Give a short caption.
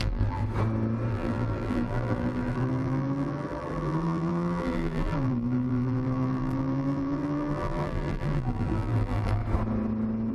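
The Opel Speedster's 2.2-litre four-cylinder engine, heard from inside the open cockpit, pulling hard on track.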